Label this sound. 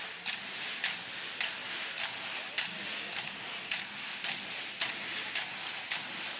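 percussion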